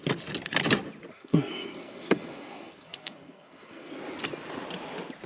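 Handling noises: irregular knocks, taps and scrapes of a rubber-mesh landing net and a caught bass against a plastic kayak's deck while the lure is worked free, with a cluster of sharp clicks in the first second and single knocks after.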